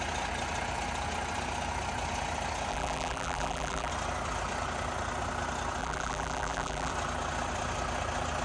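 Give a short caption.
Volvo D13 turbo-compound diesel engine of a 2021 Volvo VNL860 semi truck idling steadily.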